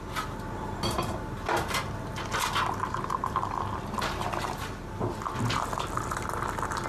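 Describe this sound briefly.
A few clinks of a ceramic plate.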